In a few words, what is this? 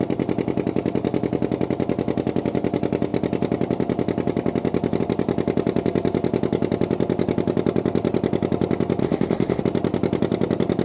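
tractor engine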